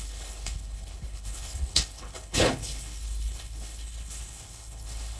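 Pork souvlaki skewers sizzling faintly over a charcoal grill, with a steady low rumble underneath. A few sharp clicks come through, the loudest just over two seconds in.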